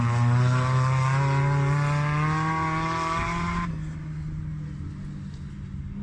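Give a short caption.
Autocross cars' engines accelerating hard on a dirt track, the engine notes climbing in pitch, dropping back at each gear change and climbing again, as several cars pass one after another.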